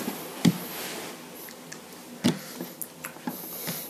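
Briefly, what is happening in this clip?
Four sharp taps and clicks, with fainter ticks and rustles between them, from hands and sleeves moving while signing at a table in a small, quiet room.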